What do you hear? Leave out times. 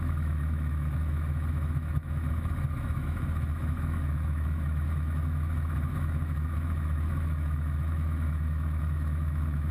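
Honda CBR1000RR's inline-four engine idling steadily, heard close up through a camera mounted on its fuel tank.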